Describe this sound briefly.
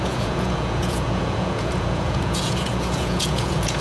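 Paper and thin card packaging being handled: light rustles and small clicks as an iPhone's instruction brochure sleeve, SIM-ejector card and sticker are pulled apart, over a steady low hum.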